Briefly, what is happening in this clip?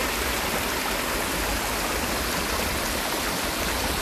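Waterfall rushing, a steady noise of falling water.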